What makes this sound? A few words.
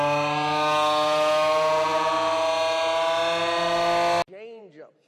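drone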